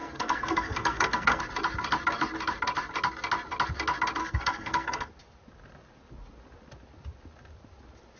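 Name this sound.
spoon stirring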